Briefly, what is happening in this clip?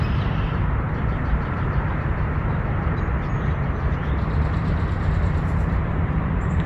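Steady low outdoor rumble, as of distant city traffic.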